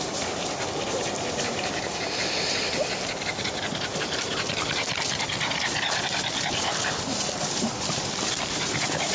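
A large dog panting close by in quick, rhythmic breaths, loudest in the middle of the stretch.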